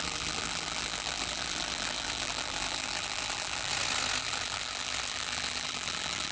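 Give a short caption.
Makita 12V impact driver hammering continuously under load, driving a long screw into a wood stump.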